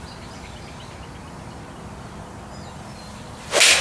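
Golf iron striking a ball off a hitting mat: one sharp, loud crack near the end, over a steady low background rumble. The shot is struck well and flies straight.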